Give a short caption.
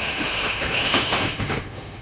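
Small plastic toy figures handled and set down on a wooden tabletop: light clicks and rattles.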